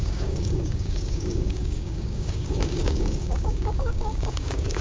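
Chickens softly clucking as they forage, a run of short calls about halfway through, over a low rumble.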